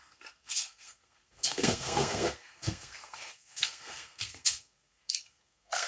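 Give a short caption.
Crisp crunching and chewing of raw cucumber close to the microphone: many short crackling bites and chews.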